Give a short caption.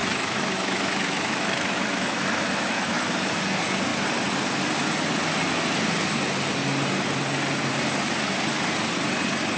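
Medevac helicopter running steadily, with a faint high whine, mixed with the noise of highway traffic.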